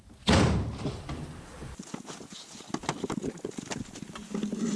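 A large thin sheet of old board is ripped loose and handled. There is a loud crack about half a second in, then a quick run of snapping, crackling and knocking as the brittle sheet breaks and scrapes. A low steady hum comes back near the end.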